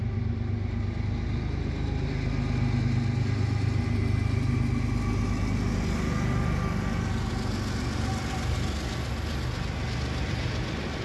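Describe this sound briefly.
Freight train approaching with its diesel locomotive growing steadily louder.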